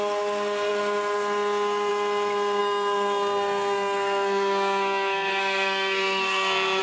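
Kupfermühle 60 four-sided planer running idle with no wood being fed: a steady mechanical hum of several pitches held together.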